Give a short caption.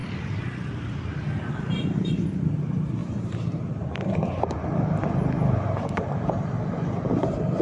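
Urban street traffic: the steady low rumble of motor vehicle engines, with motorbikes and cars passing.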